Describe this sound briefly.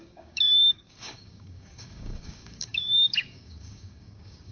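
Tailorbird calling.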